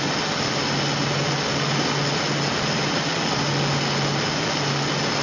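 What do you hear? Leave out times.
Twin Scania 12-litre six-cylinder diesel engines of a high-speed prototype boat running steadily under power, their deep drone buried in a loud, even rush of noise.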